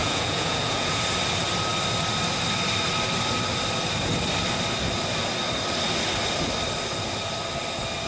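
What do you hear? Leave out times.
F-35B's Pratt & Whitney F135 jet engine running on the ground.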